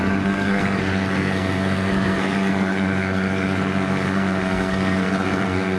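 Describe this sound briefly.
ATV engine running close by at a steady pitch.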